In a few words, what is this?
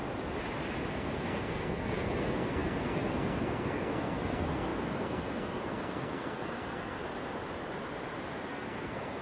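ocean waves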